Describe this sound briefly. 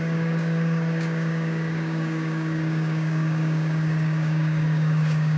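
Juiceman centrifugal juicer's motor running with a loud, steady hum while fruit is pushed down the feed chute.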